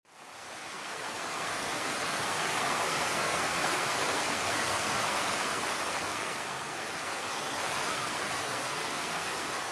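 Mountain stream rushing over rocks: a steady, even rush of water that fades in over the first second or two.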